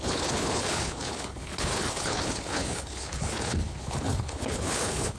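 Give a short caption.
Plastic bags and thin plastic sheeting rustling and crinkling as hands dig through trash in a dumpster, with a few knocks as items shift.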